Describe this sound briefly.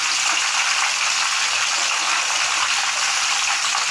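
Masala-coated rohu fish pieces deep-frying in hot oil in a kadhai: a steady sizzle with fine crackles as the oil bubbles around them.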